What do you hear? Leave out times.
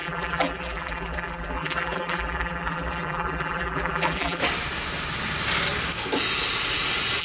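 Hand-tool work on a Fox Body Mustang's front strut mount: sharp metal taps and clanks.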